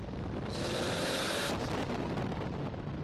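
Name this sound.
car engine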